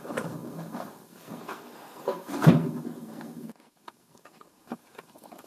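Handling knocks and rustles as a new 12 V battery is pressed into place in a battery box and its cables are moved, with a thud about two and a half seconds in. After that only faint small clicks as a screwdriver works a terminal screw.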